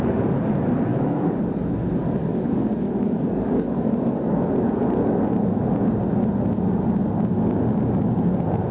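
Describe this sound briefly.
Steady low roar of a formation of military jet fighters' engines flying overhead.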